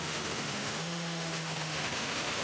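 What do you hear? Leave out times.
Motorcycle engine heard onboard at speed on a race track.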